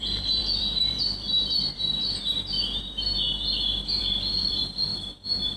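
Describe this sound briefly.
Several birds chirping.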